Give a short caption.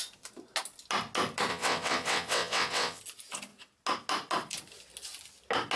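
Hammer striking a chisel into thick hardwood in quick runs of blows with short pauses between them, cutting away about a centimetre of wood so the cup saw's pilot bit can go deeper.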